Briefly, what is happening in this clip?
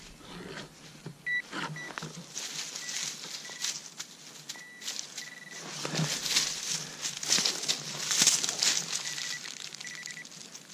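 Metal detector beeping at one high pitch: a series of short beeps.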